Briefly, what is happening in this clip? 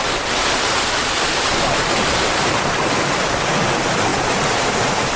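Steady rushing hiss of a waterfall on a creek, water falling over rock.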